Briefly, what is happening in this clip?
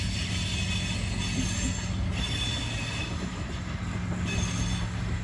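Adelaide Metro 3100-class diesel railcar passing close by, its engine running low and steady under high-pitched wheel squeal.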